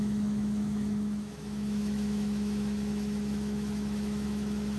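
Tractor-driven hammer mill grinder-mixer running steadily while grinding corn, a loud constant hum from the machine and engine. The level dips briefly about one and a half seconds in.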